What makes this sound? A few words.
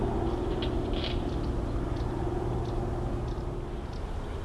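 engine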